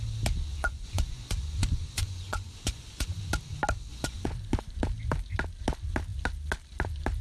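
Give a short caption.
Large kitchen knife mincing prahok (fermented fish paste) on a round wooden chopping board.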